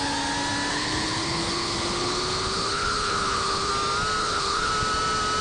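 Cinewhoop FPV drone's brushless motors and propellers whining, heard from the camera on board. The pitch sits low at the start, climbs slowly and then rises more steeply near the end as the throttle comes up.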